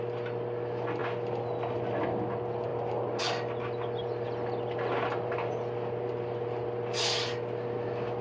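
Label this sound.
breathing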